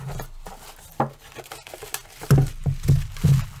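Plastic wrapping crinkling as wrapped diecast models are lifted out of a metal biscuit tin, with a series of knocks from the tin being handled, the loudest a little past halfway through.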